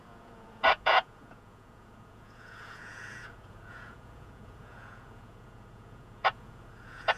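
Off-road 4x4 creeping over a rocky trail: a low steady engine rumble with sharp knocks and clunks, once near the start, twice about half a second in and twice near the end.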